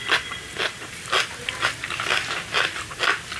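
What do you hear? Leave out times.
A person chewing crunchy food with mouth close to the microphone.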